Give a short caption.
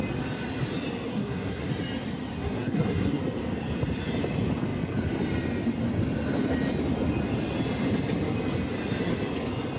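Double-stack intermodal container train rolling past: a steady rumble of the cars, with wheel clatter and a faint, wavering high-pitched wheel squeal.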